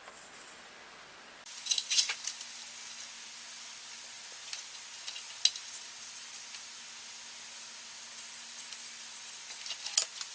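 A soaked wooden planking strip sizzles under a hot electric plank-bending iron that is rocked back and forth across it: a steady hiss with scattered sharp crackles, starting about one and a half seconds in. The water in the wood is flashing to steam as the heat bends the plank into a curve.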